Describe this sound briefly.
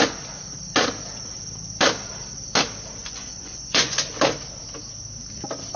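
A steady high-pitched insect drone.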